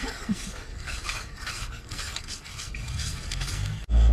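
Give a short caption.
A hand tool scraping lime mortar joints on a rubble-stone wall in quick repeated strokes as the joints are finished.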